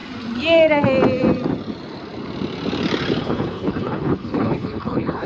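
Motorcycle engine running steadily while riding along a road, with a brief voice about half a second in.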